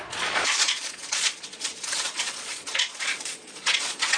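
Thin clear plastic bag crinkling and rustling as hands open and crumple it, in quick irregular crackles.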